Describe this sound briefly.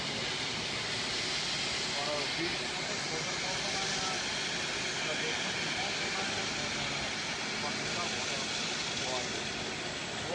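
Steady hum and rush of a twin-engine Hawaiian Airlines jet airliner taxiing past, with indistinct voices now and then.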